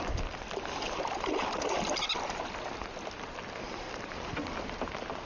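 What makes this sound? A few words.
fish splashing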